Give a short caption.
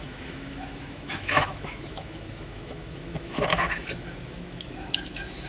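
Handling noises from work on a balsa wing: two short scraping rustles.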